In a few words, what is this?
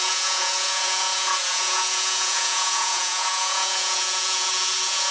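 car polisher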